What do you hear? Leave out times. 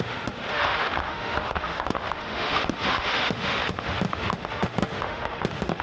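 Aerial fireworks shells bursting in quick succession: a dense, unbroken run of sharp bangs that never pauses.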